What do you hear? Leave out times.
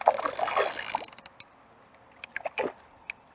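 Spinning reel being cranked with a fine gear ticking, in short spells with pauses, while a small hooked rainbow trout splashes at the surface.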